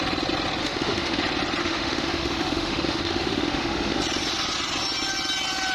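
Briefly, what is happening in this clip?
Homemade engine-driven circular saw ripping a teak log lengthwise: the motor runs steadily while the big blade cuts through the wood.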